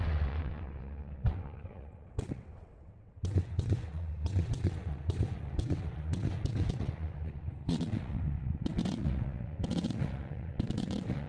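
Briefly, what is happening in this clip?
Daytime aerial fireworks shells bursting.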